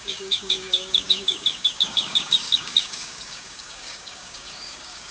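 A bird calling: a rapid run of about fifteen short, high, sharp notes over roughly three seconds.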